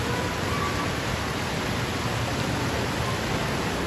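Mall wishing-well fountain, water splashing steadily into its pool.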